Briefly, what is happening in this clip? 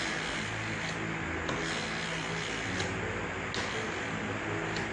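Electric gear reduction motor running with a steady whirring drone.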